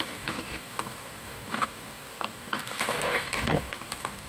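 Flat-blade screwdriver working at a stuck screw in a lawnmower carburetor: a few scattered light metallic clicks and scrapes as the tip bites and slips, the loudest a little over three and a half seconds in. The screw will not come out.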